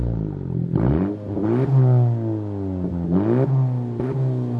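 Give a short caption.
Exhaust of a Honda Civic hatchback's turbocharged 1.5-litre four-cylinder, with its resonator and muffler deleted, being revved in place. It makes a quick series of short throttle blips, each rising sharply and falling back.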